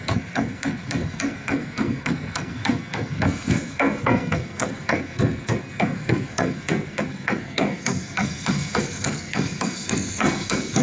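Hammer knocking table-top boards into place, a steady run of blows about three a second, working along the row to seat the boards flush.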